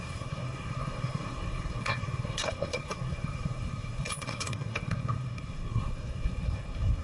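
A few short clinks and knocks of dishes and utensils being handled as a meal is served, scattered over several seconds, over a steady low hum.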